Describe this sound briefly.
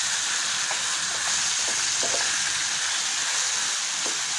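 Onions, tomatoes and curry leaves sizzling in hot oil in a non-stick kadai, with raw chicken pieces added and stirred in with a wooden spatula. The steady sizzle slowly grows louder.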